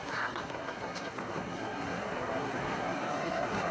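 A tennis serve: the racquet strikes the ball once with a sharp pop about half a second in, over a steady background hum that slowly grows louder.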